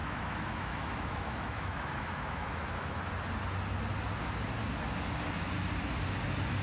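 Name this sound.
traffic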